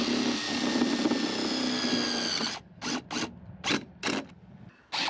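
Cordless drill driving a bolt through a bracket into a grain bin's corrugated steel wall: a run of about three seconds with its whine dropping slightly under load, four short trigger bursts, then another long run near the end.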